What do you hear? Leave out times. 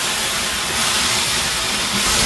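Vegetables sizzling as they are sautéed in an enamelled cast-iron casserole and stirred with a spatula, a steady frying hiss with a few knocks of the spatula against the pot.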